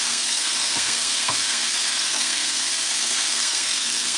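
Flour-coated chicken wings deep-frying in a pot of oil, a steady loud sizzle. The oil is too hot.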